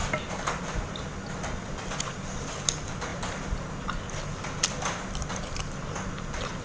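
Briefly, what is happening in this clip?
Satay being chewed, with scattered light clicks and scrapes of a metal fork working meat off bamboo skewers.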